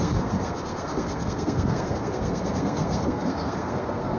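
Small paintbrush scratching and dabbing primer onto the rough end grain of a timber post.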